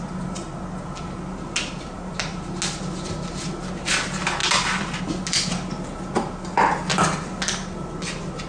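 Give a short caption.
Scattered clicks, taps and light rustles of thin wood veneer pieces and small hand tools being handled on a workbench, some in quick clusters, over a faint steady hum.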